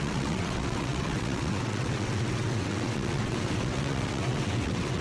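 Rushing whitewater of the river below Maria Cristina Falls: a steady, unbroken roar of churning water, heaviest in the low end.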